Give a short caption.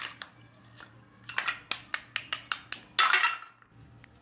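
Plastic toy knife and toy fruit pieces clicking and knocking on a plastic cutting board in a quick run of sharp taps.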